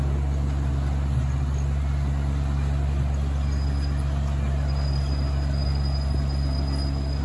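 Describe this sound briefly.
Ride-on miniature park train running along its track.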